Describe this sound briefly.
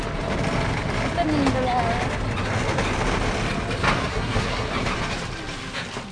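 A steady, loud, noisy din with a heavy low rumble, with a few scattered voices calling out in it.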